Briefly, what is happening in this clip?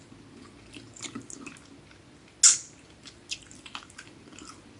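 Close-up chewing and wet mouth sounds of a person eating chicken afritada and rice by hand: soft smacks and small clicks, with finger-licking.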